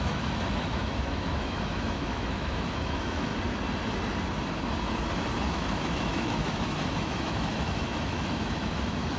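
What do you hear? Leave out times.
Covered hoppers and tank cars of a freight train rolling past, a steady rumble of wheels on rails.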